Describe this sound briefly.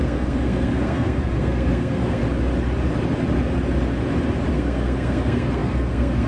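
JR Shikoku KiHa 40 diesel railcar running, heard inside the passenger cabin: a steady diesel engine drone with wheel and rail rumble.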